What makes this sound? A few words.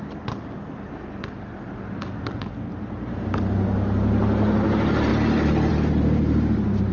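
car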